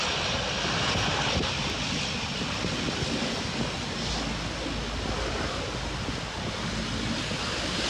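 Wind buffeting the microphone over the distant, steady noise of a Dash 8 twin-turboprop airliner's engines as it rolls along the runway.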